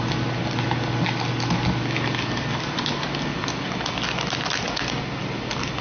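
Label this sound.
food packaging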